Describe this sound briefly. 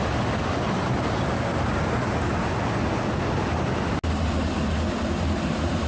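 Steady rush of water from small waterfalls and cascades pouring over rocks into pools.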